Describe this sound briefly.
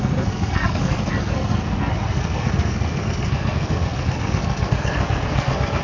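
An engine running steadily at low speed: a low, even rumble that holds throughout.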